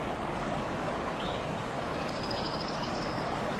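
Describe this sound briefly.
Steady rush of running stream water, with a few faint, short high chirps over it.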